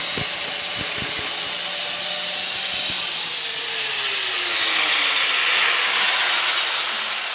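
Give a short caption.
Mastermax MX-801 angle grinder running a diamond core bit through a stone countertop.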